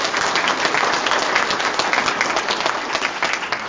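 Congregation applauding, many hands clapping at once; the applause holds steady, then fades out near the end.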